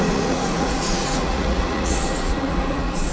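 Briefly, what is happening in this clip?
Siemens electric multiple unit running past along the platform: a steady electric hum with shifting traction-motor tones over wheel and rail noise, with brief high hissing or squealing streaks.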